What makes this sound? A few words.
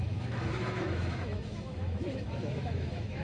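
cough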